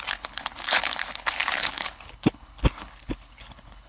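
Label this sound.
card pack wrapper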